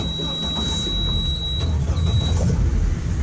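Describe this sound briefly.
Suzuki outboard engine running as the center-console boat is under way, a steady low rumble of engine, hull and wind.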